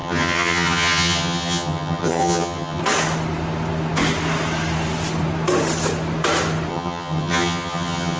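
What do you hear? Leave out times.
Drywall knife and trowel working joint compound across a wall in a skim coat.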